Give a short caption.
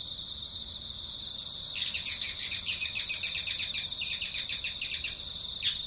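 Steady high-pitched insect drone with birds calling over it.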